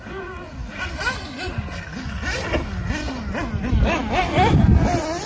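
Radio-controlled off-road buggies racing, their motors whining up and down in pitch as they are throttled on and off. The loudest, closest pass comes about four to five seconds in.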